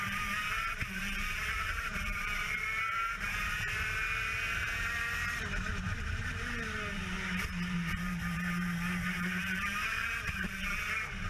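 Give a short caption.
TM KZ10B 125 cc two-stroke kart engine at racing speed, heard onboard: its pitch drops as the kart slows for each corner and climbs again on the way out, over and over.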